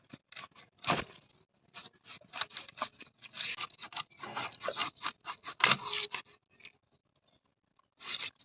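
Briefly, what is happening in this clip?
A whole rohu fish being cut on a bonti's upright curved blade, through gills, fins and the bone of the head.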